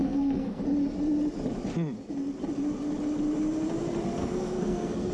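Electric drive motor of a Razor Crazy Cart whining steadily as the cart rolls over a tile floor. The whine dips briefly about one and a half seconds in, then slowly rises in pitch as the cart picks up speed.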